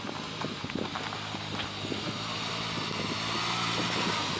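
Suzuki Jimny's small three-cylinder turbo engine running at low speed as the 4x4 creeps across dry grass and gravel, its tyres crackling over the ground. It grows louder as the vehicle approaches.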